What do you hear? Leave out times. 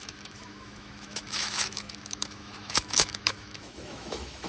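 Plastic packaging of hanging utensil packs crinkling and crackling in quick irregular clicks as they are handled, over a steady background hum.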